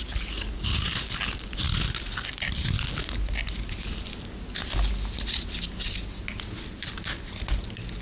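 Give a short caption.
A knife blade shaving and cutting hard, dry bars of soap, with crisp crackling and crunching as flakes break off. The scraping strokes are irregular, with sharp snaps now and then.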